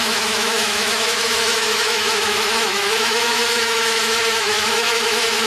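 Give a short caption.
Spherical-display drone's propellers spinning up and lifting it off.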